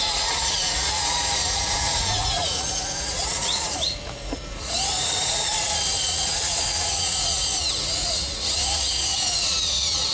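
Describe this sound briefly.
Remote-controlled scale model Liebherr LR 632 crawler loader with Leimbach hydraulics.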